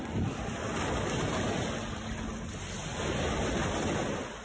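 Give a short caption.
Small waves breaking and washing up a sandy shore.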